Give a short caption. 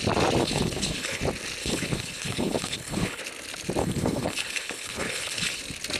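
Footsteps and rustling through grass as someone walks along a rough path, coming in uneven strokes.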